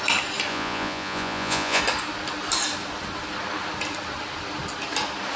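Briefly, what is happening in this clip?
Metal fork and spoon clinking and scraping against a ceramic soup bowl while eating noodle soup: a few light clinks.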